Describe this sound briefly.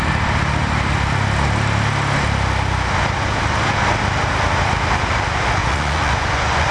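A sporting trials car's engine revving unevenly under load, its pitch rising and falling.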